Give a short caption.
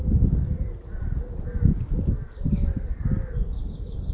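Birds calling outdoors over wind gusting on the microphone.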